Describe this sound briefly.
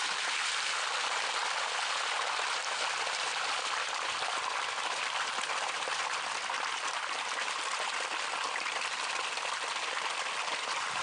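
Water gushing from a pipe outlet and rushing along a channel dug in soil: a steady, loud rush of flowing water.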